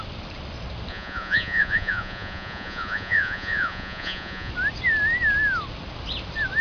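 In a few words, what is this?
whistling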